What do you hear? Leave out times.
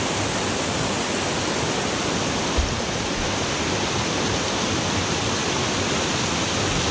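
Stream rushing and splashing over small cascades: a steady, even rush of water. A few brief low thumps break in now and then.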